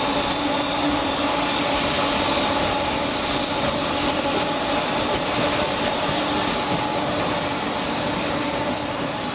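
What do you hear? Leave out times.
JNR Class EF64 electric locomotive running slowly past at close range, a steady hum over a rolling rumble.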